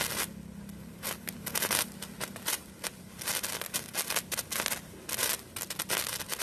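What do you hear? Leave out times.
A burning 15 cm colour sparkler crackling as it throws off sparks, a rapid, irregular stream of small sharp pops and fizzing.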